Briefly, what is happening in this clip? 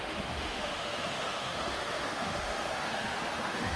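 Small hillside waterfall splashing steadily over rocks, running full with runoff after a heavy rain.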